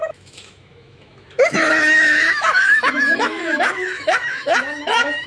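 Laughter in a quick run of bursts from about one and a half seconds in, after a short held high tone at the very start.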